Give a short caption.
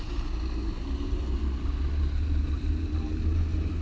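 Wind rumbling steadily on the camera's microphone as the rider glides along a zipline, with the trolley running on the steel cable as a faint high whine.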